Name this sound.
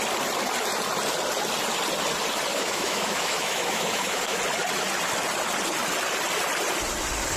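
stream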